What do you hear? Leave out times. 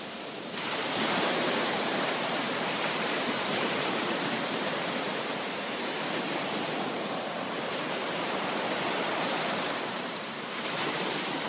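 Surf washing onto a beach.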